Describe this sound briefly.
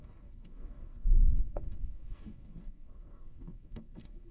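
Small metallic clicks and taps of an Allen key and screws being worked on a 3D printer's metal carriage plate.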